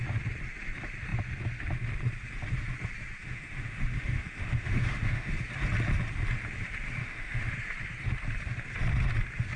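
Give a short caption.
Mountain bike riding over a rough trail: a steady rumble of tyres and wind on the microphone, with frequent clicks and rattles from the bike.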